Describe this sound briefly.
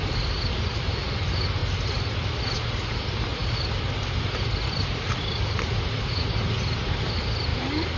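Insects, likely crickets, trilling steadily at a high pitch over a low rumble.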